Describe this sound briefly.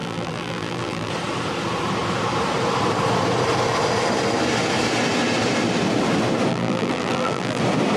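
Freight train passing close by: an EF210 electric locomotive and its long rake of container wagons rolling over the rails.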